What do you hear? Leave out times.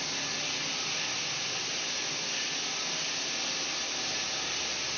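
Plate sawing machine running: a loud, steady high-pitched hiss that never changes.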